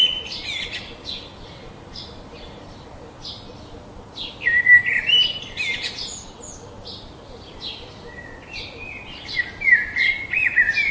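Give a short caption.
Birds singing.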